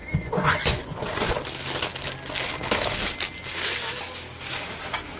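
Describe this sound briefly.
A shrink-wrapped cardboard box of trading cards being handled: several knocks and bumps as it is picked up and turned over.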